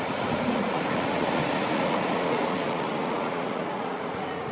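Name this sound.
surf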